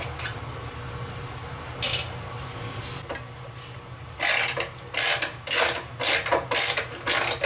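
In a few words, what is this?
ratchet screwdriver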